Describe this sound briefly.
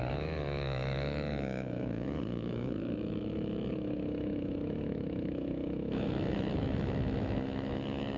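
Off-road vehicle engine running hard and revving, its pitch rising and falling, heard from on board with rattling and clatter over rough ground. The sound changes abruptly a few times where clips are cut together.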